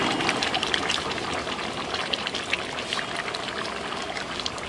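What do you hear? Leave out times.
Chicken curry simmering in a wide aluminium pan: the gravy bubbling, with many small pops and crackles over a steady hiss, slowly getting quieter.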